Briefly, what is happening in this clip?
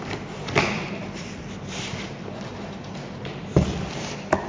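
Cardboard box of an HP V194 monitor being handled and opened: scattered scrapes, rustles, taps and thuds as the packaging is worked and the box is turned over, over a steady low hum.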